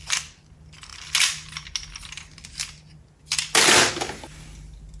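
A few light clicks of hard plastic toys being handled, then a louder sharp clatter about three and a half seconds in as a plastic toy fish is dropped back into a bowl of other plastic toys.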